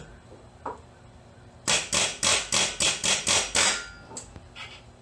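A quick run of about eight sharp knocks, about four a second, with a few lighter clicks and taps before and after: parts being struck while working up under the lifted car.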